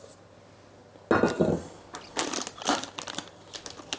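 A sharp knock about a second in, then a disposable plastic piping bag crinkling repeatedly as thick chocolate dough is spooned into it with a spatula.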